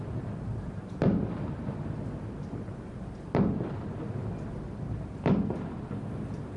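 Aerial firework shells bursting: three loud booms about two seconds apart, each with a rumbling tail, over a steady low rumble between them.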